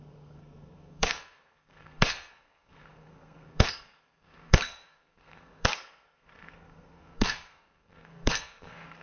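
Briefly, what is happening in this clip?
Taurus TX22 Competition .22 LR semi-automatic pistol firing a full 16-round magazine with no failures.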